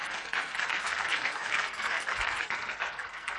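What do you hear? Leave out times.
Large seated audience applauding, many hands clapping at once.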